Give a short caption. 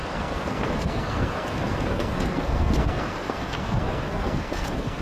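Wind buffeting the microphone in uneven gusts, over the rush of fast-flowing floodwater.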